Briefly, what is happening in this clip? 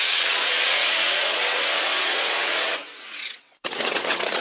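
Fuel altered drag cars' nitromethane-burning V8 engines running very loud, their pitch rising and falling as the throttle is blipped. The sound cuts off abruptly a few times as it switches from car to car.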